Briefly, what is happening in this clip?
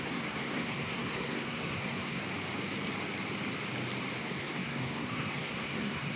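Steady, even rush of water falling and spattering onto a koi pond's surface.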